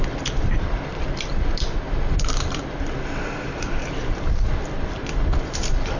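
Close-miked eating sounds: biting food off a skewer and chewing, with scattered sharp crunching clicks.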